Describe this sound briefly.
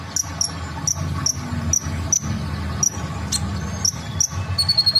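Male Van Hasselt's sunbird (kolibri ninja) calling.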